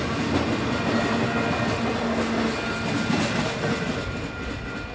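A train rolling past, its wheels clacking over the rail joints, with a steady ringing tone in the noise. The sound fades away near the end.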